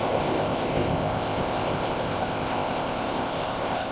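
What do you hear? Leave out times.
Diesel-hauled train on the move, heard from an open coach window just behind the locomotive: a steady mix of engine, wheels on rail and rushing air.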